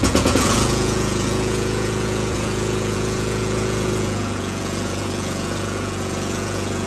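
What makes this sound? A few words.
lawn mower engine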